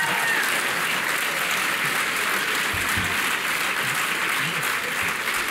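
Audience applause, a steady patter of many hands clapping that eases slightly toward the end.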